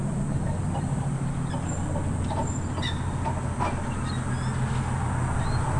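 Street ambience: a steady low mechanical hum with short bird chirps over it, the background changing abruptly near the end.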